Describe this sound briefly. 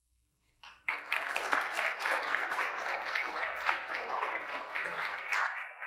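Audience applauding.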